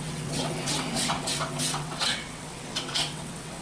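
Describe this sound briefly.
Hand tools clinking and knocking against metal parts a few times.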